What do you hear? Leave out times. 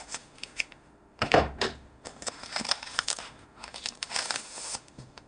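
Snips cutting open the foil wrapper of a Pokémon TCG booster pack.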